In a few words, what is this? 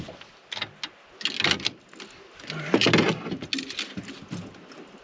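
handling noise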